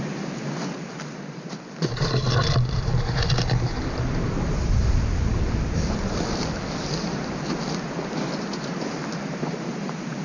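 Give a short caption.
Steady outdoor ambience with wind on the microphone.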